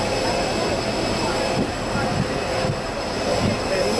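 Steady jet engine whine and rumble from aircraft on an airfield apron, with people's voices murmuring and a few short knocks in the second half.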